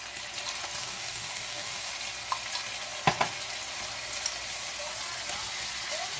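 Browned pork pieces and minced garlic sizzling in hot oil in a frying pan, a steady hiss, with two sharp taps a little past halfway.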